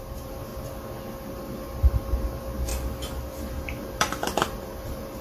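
Light clicks and taps as a steel tube RC chassis frame with a bolted-in aluminium skid plate is handled, with a low knock about halfway in and a small cluster of clicks near the end, over a faint steady hum.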